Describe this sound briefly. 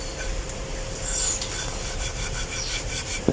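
A cloth rubbing and scrubbing over a tarnished brass plate.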